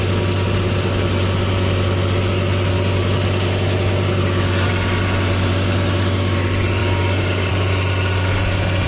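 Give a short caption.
Tractor diesel engine running steadily, heard from the driver's seat, with a round baler hitched behind.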